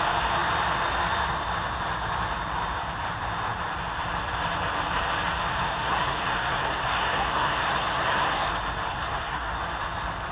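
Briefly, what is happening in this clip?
Small quadcopter hovering overhead.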